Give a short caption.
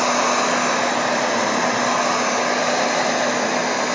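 Electric heat gun running steadily, blowing hot air to shrink heat-shrink tubing on a speaker cable's plug end: an even rush of air with a faint steady hum underneath.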